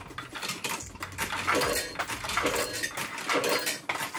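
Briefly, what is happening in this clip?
Loose coins clinking and rattling in the hand, being fumbled and dropped into a fruit machine's coin slot.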